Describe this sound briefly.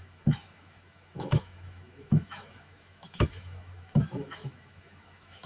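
Computer keyboard keystrokes.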